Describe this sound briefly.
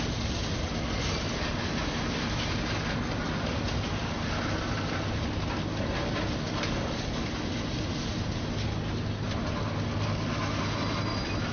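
Freight train cars rolling past: covered hoppers, tank cars and boxcars, their steel wheels running on the rails in a steady low rumble.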